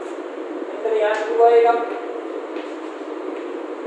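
Chalk writing on a chalkboard: short squeaky, pitched strokes and small taps as the chalk moves across the board. The loudest squeaks come between about one and two seconds in.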